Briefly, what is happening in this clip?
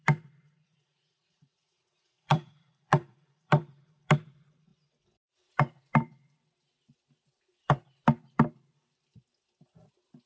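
A steel chisel being struck with a block of wood used as a mallet, cutting into a large tree stump.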